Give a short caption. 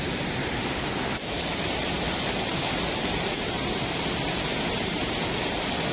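A waterfall and the torrent below it rushing loudly and steadily, in heavy flood flow after rain.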